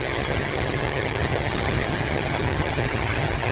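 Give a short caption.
Running water rushing steadily, with uneven gusts of wind rumbling on the microphone.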